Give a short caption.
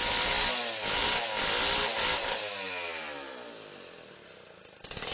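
Two-stroke chainsaw cutting wooden poles, running at high revs.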